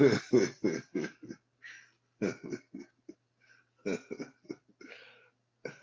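A man laughing hard in bursts of short breathy pulses: a quick run of about six at the start, then shorter fits with pauses between.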